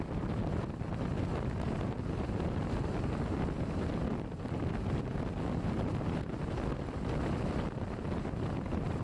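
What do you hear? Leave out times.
Wind buffeting the microphone over the steady rumble of a vehicle driving at highway speed.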